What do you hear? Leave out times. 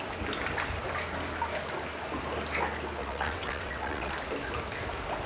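Lake water lapping and trickling, a steady wash of small irregular splashes and drips.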